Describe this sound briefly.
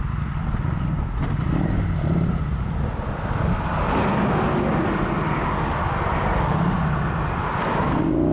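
Motorcycle riding at highway speed with a steady rush of wind and road noise while a semi-truck passes alongside.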